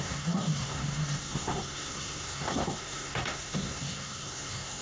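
Kitchen tap running into a steel bowl of sliced potatoes in a stainless steel sink, the water splashing steadily, with a few short knocks as the bowl and slices are handled.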